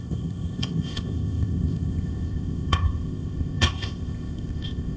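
A steel serving spoon clinking against a metal pan and plates about four times, one strike ringing briefly, over a steady low rumble.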